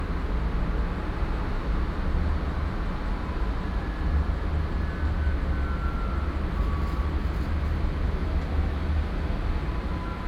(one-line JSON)
{"title": "空軍十村, Hsinchu City - PARKING LOT", "date": "2017-09-19 18:18:00", "description": "Off hours, The garbage truck arrives at the sound, Formerly from the Chinese army moved to Taiwans residence, Binaural recordings, Sony PCM D100+ Soundman OKM II", "latitude": "24.81", "longitude": "120.97", "altitude": "21", "timezone": "Asia/Taipei"}